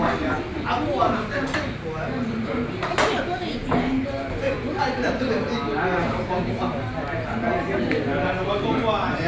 Jiahou Rd., Houli Dist. - On the road
walking on the road, Traffic Sound, Then enter the restaurant
Binaural recordings